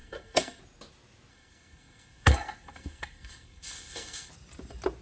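Clicks and knocks of metal and plastic parts handled while the cast-metal grinding head is fitted onto an electric meat grinder, with one loud thump about halfway through as the camera is set down on the counter. The grinder's motor is not running.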